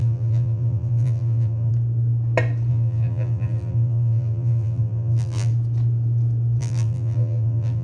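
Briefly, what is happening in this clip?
Stems being trimmed off jarjeer (arugula) leaves, heard as scattered sharp snips and clicks.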